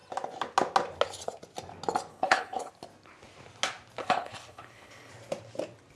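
Irregular light clicks and clinks of kitchen containers and utensils being handled, with a sharper knock near the end.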